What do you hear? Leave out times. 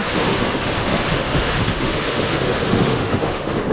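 Wind rushing over the microphone and a snowboard sliding and carving through snow on a downhill run.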